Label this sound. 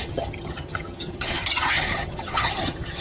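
scraping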